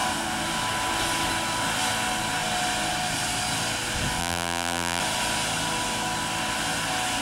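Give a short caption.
Claas self-propelled forage harvester chopping grass, with a John Deere tractor pulling a trailer alongside: a steady machine drone with a held high whine.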